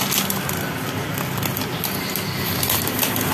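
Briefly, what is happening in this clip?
Thin plastic sheet crinkling and crackling as a sharp slaughtering golok slices through it, in scattered irregular clicks.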